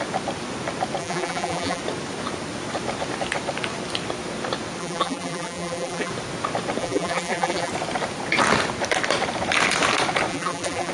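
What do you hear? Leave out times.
A person chewing a bite of soft muffin close to the microphone, with small mouth clicks.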